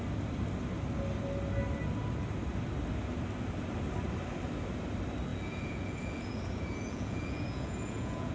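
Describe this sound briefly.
Heavy rain falling in a steady rush, with a deep continuous rumble underneath.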